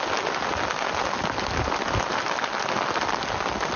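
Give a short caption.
Heavy rain falling on a plastic tarp stretched over a tent: a dense steady hiss with many sharp drop ticks.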